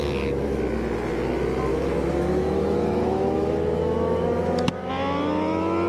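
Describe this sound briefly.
Kawasaki ZX-10R's inline-four engine pulling hard, its pitch climbing through the revs.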